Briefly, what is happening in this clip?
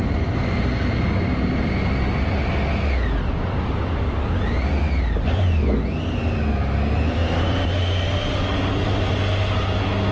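Triumph Tiger motorcycle's three-cylinder engine running in slow traffic, its pitch rising and falling as the throttle is opened and closed. A thin high whine rises and falls along with it.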